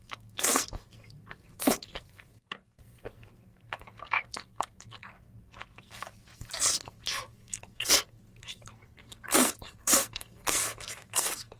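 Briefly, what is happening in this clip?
Close-miked chewing of a whole spicy braised octopus leg.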